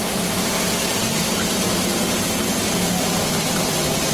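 Hubsan H501M quadcopter's motors and propellers humming steadily as it flies a circle overhead, over an even hiss; the hum shifts pitch slightly about a second in.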